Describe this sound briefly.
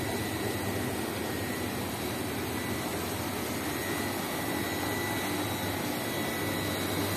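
Single-phase ice plant's refrigeration compressor unit running, a steady whirring noise over a low electrical hum that does not change.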